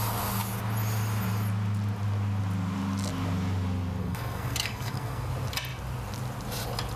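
A loud, steady low hum from a running motor, which weakens about four and a half seconds in. Over it come a few sharp metallic clicks and clinks of a hand wrench working on the engine's belt adjuster.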